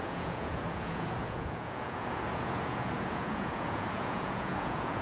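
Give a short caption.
Steady city road traffic on rain-wet streets: cars passing with a continuous hiss of tyres and a low engine hum that swells and fades as vehicles go by.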